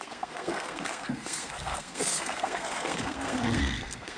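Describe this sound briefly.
Water splashing and lapping against a kayak, with irregular small splashes and knocks and some wind on the microphone.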